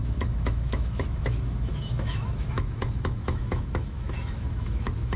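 Meat cleaver chopping meat on a chopping block: quick, evenly spaced knocks, about four a second, over a steady low traffic rumble.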